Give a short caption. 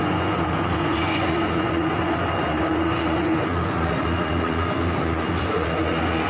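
CNC pattern-making router running as its spindle cuts a large thermocol (polystyrene foam) block: a steady machine drone with several held tones over it.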